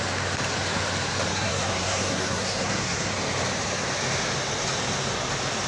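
Steady hiss of rain falling over a city, mixed with a low hum of traffic on wet roads.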